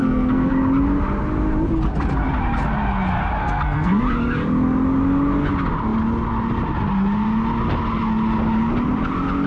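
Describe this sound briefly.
Infiniti G35's 3.5-litre VQ V6 engine heard from inside the cabin while drifting.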